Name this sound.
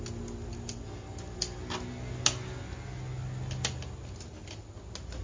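handling noise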